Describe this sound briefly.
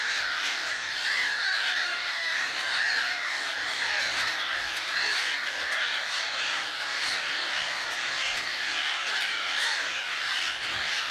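A large colony of grey-headed gulls calling, many birds at once in a dense, unbroken chorus of overlapping calls.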